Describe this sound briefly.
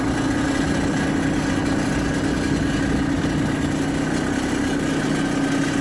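Compact loader tractor's engine running steadily as the tractor drives along, heard from the operator's seat.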